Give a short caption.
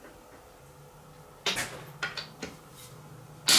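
Hammer blows on a stuck steel bolt in an aluminum transmission case, struck to shock it loose.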